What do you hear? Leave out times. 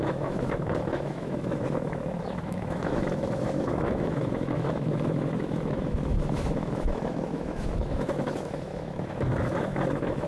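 Pantheon Trip drop-through longboard's wheels rolling over brick block paving: a steady rumble broken by frequent sharp clacks.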